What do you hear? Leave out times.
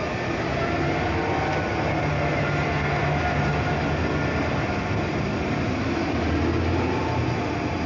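Diesel-electric locomotive running, heard from inside its cab as a steady engine and machinery noise.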